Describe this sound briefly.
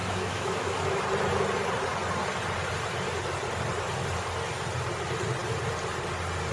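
Water spilling steadily over a boulder into a rock pool, a constant splashing hiss, mixed with road traffic.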